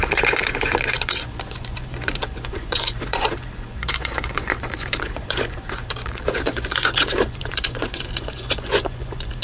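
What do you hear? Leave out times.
Irregular clicks, knocks and scraping as the chipboard cabinet of a table radio is taken apart by hand with a screwdriver, its top panel lifted off and the chassis freed from the case.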